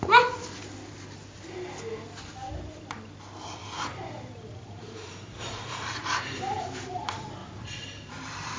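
Chalk scraping and tapping quietly on a blackboard as numbers are written by hand, with a few light clicks. Soft murmured voices come and go.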